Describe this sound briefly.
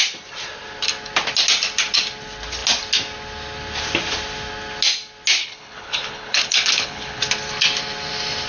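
Click-type torque wrench set to 90 foot-pounds being worked over cylinder-head bolts one after another: clusters of sharp ratchet and breaking clicks.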